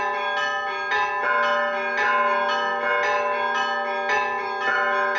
Epar.Od. Triantarou-Falatadou, Tinos, Greece - bell ringing